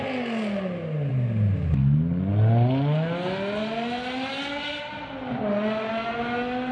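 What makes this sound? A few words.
car exhaust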